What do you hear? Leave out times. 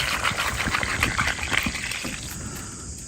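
A few light knocks and steps.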